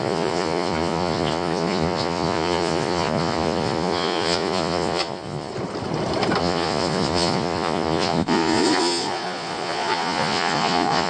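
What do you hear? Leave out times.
Sea water sloshing and splashing against the hull of a small open fishing boat, with the boat's engine running underneath; the sound swells and drops several times.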